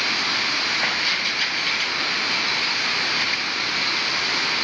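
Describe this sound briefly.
Swollen river rushing past a bridge: a steady, loud noise of fast floodwater, the river in spate after Tropical Storm Agatha.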